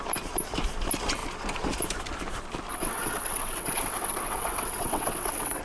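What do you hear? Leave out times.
Meelod DK300 Pro e-bike climbing a bumpy dirt hill under pedal assist: irregular knocks and rattles as the bike jolts over the ground, over a steady rush of tyre and trail noise.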